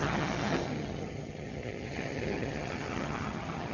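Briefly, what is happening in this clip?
Sea surf breaking on a beach, with wind buffeting the microphone.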